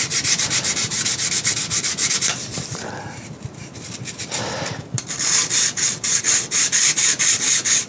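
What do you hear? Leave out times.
Yellow sanding sponge rubbed in quick back-and-forth strokes over a small laser-cut wooden model wheelhouse, in several bursts with short pauses. A few sharp clicks fall between the bursts.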